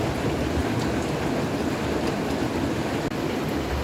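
A steady, even rushing noise with no separate events in it.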